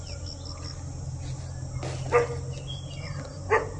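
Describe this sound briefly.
A dog barking.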